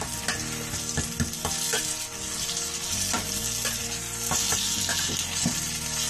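Chopped onion and tomato sizzling in mustard oil in a stainless steel kadai while a slotted spatula stirs them, knocking and scraping against the pan in irregular clicks about twice a second.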